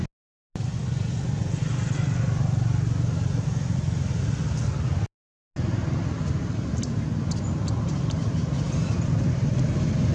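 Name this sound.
background rumble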